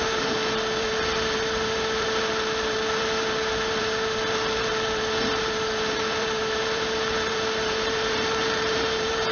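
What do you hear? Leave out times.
Electric motor and propeller of an AXN model plane running at a steady cruise, heard from the onboard camera. It gives an even hum at a constant pitch over a haze of airflow noise.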